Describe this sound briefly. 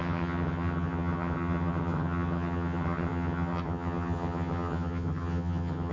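Steady wind buffeting the microphone on a moving motorcycle, mixed with the bike's engine and road noise.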